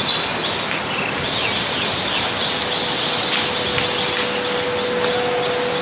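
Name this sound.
bird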